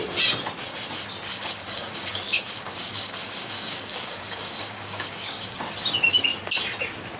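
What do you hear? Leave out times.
Canaries chirping: scattered short, high chirps and several brief, rapid trills.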